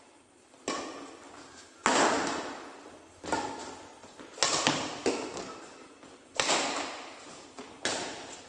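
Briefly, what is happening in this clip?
A badminton rally.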